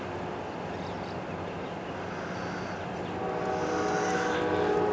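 Distant Norfolk Southern diesel locomotive horn sounding a steady chord as the train approaches, coming in about three seconds in and growing louder, over a low steady hum.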